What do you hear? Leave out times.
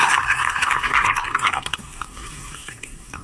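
A scuba diver breathing through a regulator underwater.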